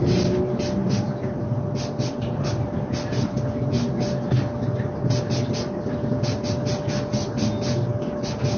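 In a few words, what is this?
spray can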